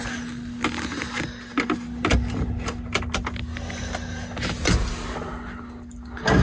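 A steady low electric hum, with scattered light clicks and knocks and one sharp knock about four and a half seconds in. The hum stops near the end with a louder clunk.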